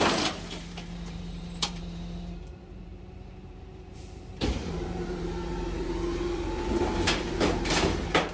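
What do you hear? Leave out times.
Rear-loader garbage truck running at the kerb, its hydraulic compactor working: a steady whine from the hydraulics under the diesel engine, with several metal bangs and clanks from the loading hopper and packer.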